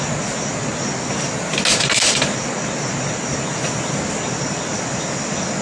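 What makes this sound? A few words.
bamboo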